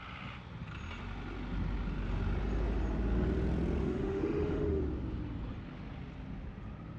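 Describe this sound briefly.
Road traffic passing close by.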